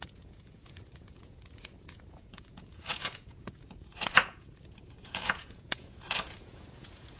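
Campfire crackling, with sparse small pops and snaps. In the middle come four brief rustling, crinkling noises about a second apart, like dry bamboo being handled and fed to the fire.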